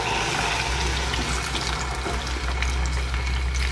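Whole raw chicken sizzling in hot oil in a frying pan: a steady hiss with faint crackles that cuts off suddenly at the end.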